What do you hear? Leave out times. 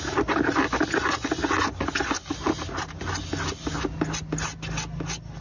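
A small blade scraping dried white filler off a plastic car tail light lens in quick, repeated short strokes.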